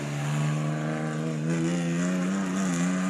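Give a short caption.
The six-cylinder 1.7-litre engine of a 1934 Riley two-seater racing car.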